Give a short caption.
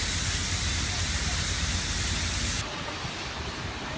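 Loud steady hissing rush of fire-hose water jets spraying onto a blazing storage tank.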